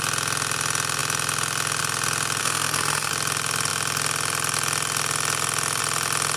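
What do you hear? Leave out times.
PM Research Peanut Rider Stirling engine running at a steady speed: a continuous mechanical running sound with steady tones.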